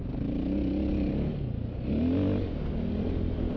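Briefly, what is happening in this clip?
KTM 450 XC-W single-cylinder four-stroke dirt bike engine running on the trail, its revs rising and falling as the throttle is worked.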